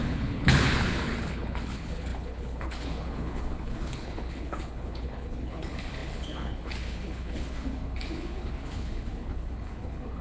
Sun Yat-Sen Memorial Hall - Guard ceremony
In the hall of the Guard ceremony, Sony PCM D50 + Soundman OKM II